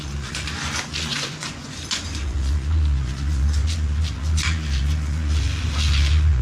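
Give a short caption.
Light clicks and rustles of small metal parts being handled, such as hose clamps being fitted onto a heater core's pipes.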